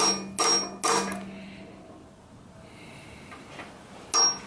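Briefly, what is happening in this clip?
Hammer striking a steel pin punch to drive the stock oil gallery orifice down into an RB26 engine block.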